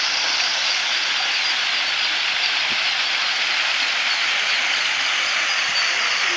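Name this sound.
waterfall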